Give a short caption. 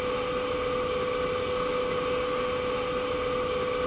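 Steady kitchen hum with a constant tone over a soft hiss, with a few faint knocks of a wooden spatula stirring chicken wings in a wok of oil not yet hot enough to sizzle.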